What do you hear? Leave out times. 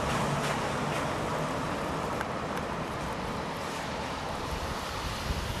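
Wind buffeting the microphone, a steady rushing noise over traffic.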